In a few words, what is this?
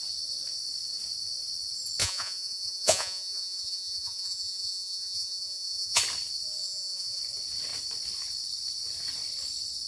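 insects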